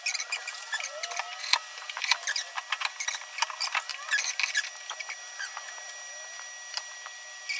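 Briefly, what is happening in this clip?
Drawers being fitted into a wardrobe: a string of light clicks and knocks from the drawers and their runners.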